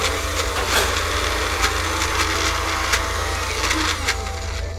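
Small cup-type blender running, grinding boiled edamame with a little simmering liquid into a thick paste, with sharp clicks all through. The mix is stiff and turns poorly. The motor stops near the end.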